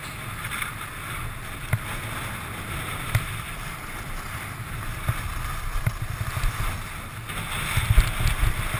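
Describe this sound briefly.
Wind rushing over an action camera's microphone as a skier runs downhill, with the skis hissing and scraping over packed snow.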